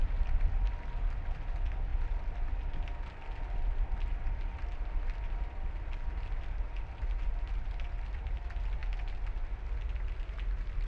Valparaíso, Chile - Containers, Valparaiso Coast
Valparaíso Region, Chile